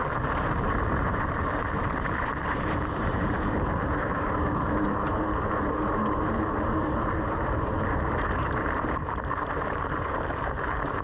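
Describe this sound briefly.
Steady rush of wind over a handlebar-mounted GoPro's microphone, mixed with bicycle tyres rolling over a gravel trail.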